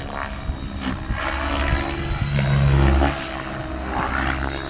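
ALZRC N-Fury T7 electric RC helicopter's rotor blades and brushless motor whining in flight, the pitch shifting as it manoeuvres; it grows louder to a peak about three seconds in, then drops away.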